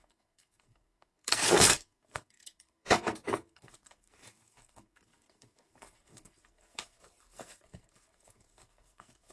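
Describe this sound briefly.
Packing tape tearing and cardboard rustling as a cardboard shipping case is opened, in several short rough bursts.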